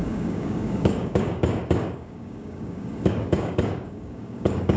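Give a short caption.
Hand hammer tapping in three quick runs of light strikes.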